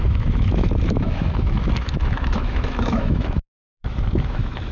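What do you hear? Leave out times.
Wind rushing over a GoPro action camera's microphone during a mountain bike ride, with scattered clicks and rattles from the bike over the rough trail.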